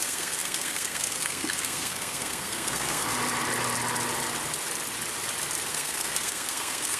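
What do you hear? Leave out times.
Heavy rain falling steadily, an even hiss.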